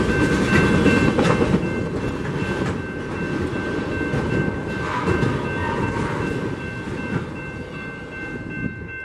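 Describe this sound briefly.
Autorack freight cars rolling past at speed: a steady rumble and clatter of wheels on rail.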